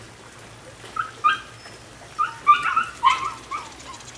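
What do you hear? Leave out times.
Nine-week-old Belgian Malinois puppy whining and yipping in short high-pitched cries, about a dozen in small groups of two or three.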